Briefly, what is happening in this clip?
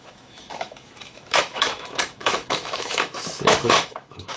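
Stiff clear plastic packaging and a cardboard box being handled: a long run of irregular clicks, taps and crackles as the plastic insert is fitted back around a toy coin bank.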